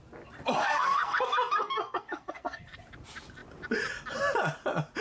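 A sudden burst of loud laughter and shrieking about a second in that fades away, with more laughing near the end.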